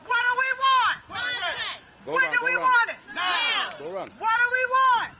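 A loud, high-pitched voice chanting in short, sustained phrases, about one a second.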